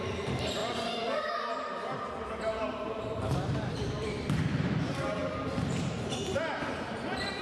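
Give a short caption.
Futsal ball being kicked and bouncing on a wooden gym floor, with overlapping indistinct voices of players and onlookers, all echoing in a large hall.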